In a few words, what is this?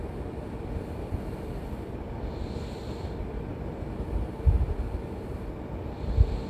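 breathing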